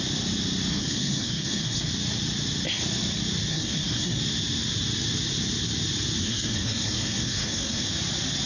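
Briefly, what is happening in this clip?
Steady high buzzing of an insect chorus over a low murmur.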